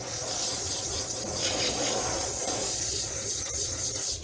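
Handheld shower sprayer spraying water onto a wet Angora rabbit sitting in a basin of water: a steady spray that stops shortly before the end.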